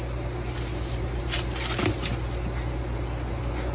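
Kitten scuffling in clay cat litter in a plastic litter tray, with a single sharp thump about two seconds in as it jumps out onto the tile floor, over a low steady hum.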